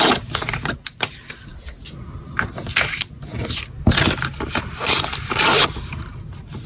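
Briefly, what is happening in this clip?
Painted paper being torn by hand in a series of short rips, coming in runs with brief pauses between them as the edge is worked around.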